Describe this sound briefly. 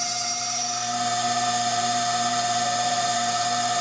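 High-speed spindle of a CNC milling machine whining steadily as a sharp cutter engraves the glass of a beer bottle, its high pitch stepping slightly a few times.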